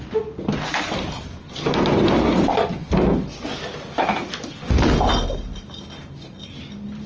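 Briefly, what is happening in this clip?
A run of knocks, bangs and scuffling against a wooden wardrobe.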